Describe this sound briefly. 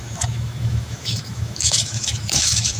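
A dog biting, tearing and chewing a crisp lettuce leaf: crackling, rustling crunches.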